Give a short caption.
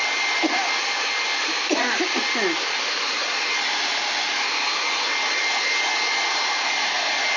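Handheld hair dryer running steadily: a loud, even rush of air with a constant high motor whine.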